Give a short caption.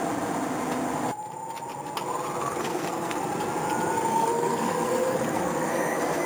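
Electric drive motor of an 84-volt converted 1971 VW Beetle whining under heavy load, about 160 amps, with road noise in the cabin.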